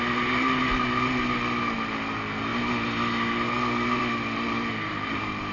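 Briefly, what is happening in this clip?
Honda sport quad's engine under way on sand, revving up and down as the throttle is worked.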